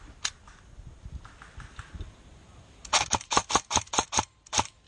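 Airsoft rifle firing a quick string of about ten sharp shots, starting about three seconds in and lasting under two seconds.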